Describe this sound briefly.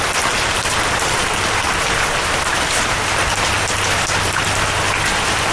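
Steady rain: a dense, even hiss with many scattered sharp drop impacts.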